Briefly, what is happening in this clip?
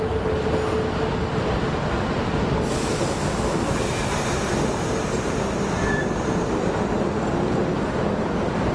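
Diesel work locomotive and the flat cars it tows moving slowly along the track: a steady, dense rumble.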